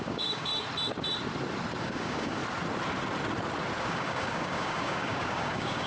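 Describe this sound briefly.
Motorbike riding through city traffic: steady engine and road noise.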